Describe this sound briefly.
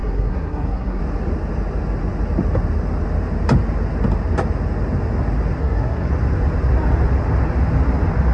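Mercedes-Benz SL500 5.0-litre V8 idling steadily just after a cold start.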